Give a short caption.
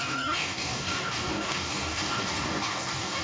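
Small steam locomotive hauling a train of sugar-cane wagons past at close range: a loud, steady running noise of engine and wagons.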